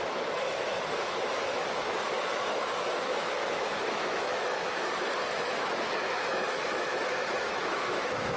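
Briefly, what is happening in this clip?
Container freight train passing close by at speed.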